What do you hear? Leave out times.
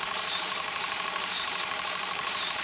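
Model live-steam water pump running.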